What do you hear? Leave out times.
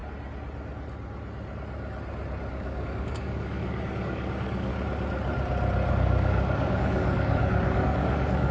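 Laser tube-cutting machine running with a steady mechanical hum.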